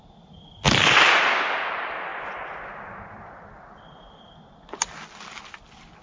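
A single shot from a scoped rifle about half a second in, its echo rolling through the woods and dying away over about three seconds. A short cluster of clicks and rustles follows near the end.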